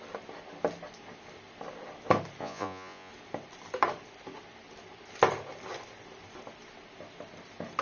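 Black power-supply cables being handled and untangled, their hard plastic connectors clicking and clacking against each other at irregular moments, with the crinkle of a plastic bag. The two loudest clacks come about two and five seconds in.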